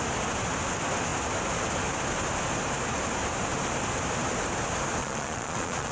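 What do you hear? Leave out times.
Waterfall rushing steadily into a pool.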